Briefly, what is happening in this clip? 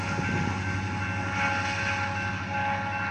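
A fast BNSF coal train passing over a grade crossing, its wheels clattering over the rails and crossing with a heavy steady rumble.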